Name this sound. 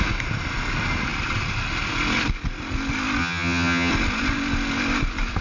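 motorcycle engine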